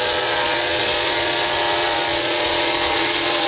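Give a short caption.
Electric dog grooming clippers running with a steady hum as they shave a dog's coat.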